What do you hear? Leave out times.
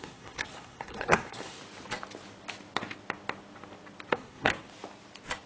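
Banana-plug test leads being pulled out of and pushed into panel sockets: irregular plastic clicks and rustling of the cables, with two longer scuffles, over a faint steady hum.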